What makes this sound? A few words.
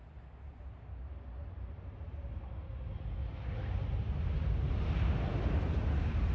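jet airliner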